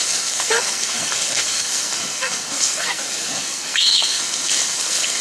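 A few short, pitched animal calls over a steady high hiss. The loudest is a single note about three and a half seconds in that rises and then falls.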